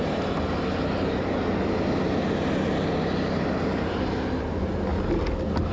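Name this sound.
chainsaw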